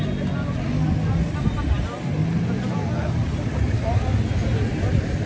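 Outdoor street ambience: a continuous low rumble, like wind on the phone's microphone or passing traffic, with indistinct voices.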